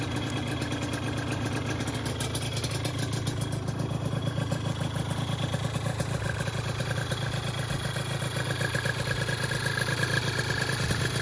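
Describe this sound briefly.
Aprilia SR125 scooter engine, bored out to 172cc, running steadily at idle.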